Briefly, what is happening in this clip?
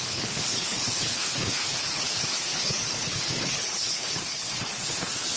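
20-bar steam car washer blowing dry steam from its hand lance onto a car's wheel and door panel.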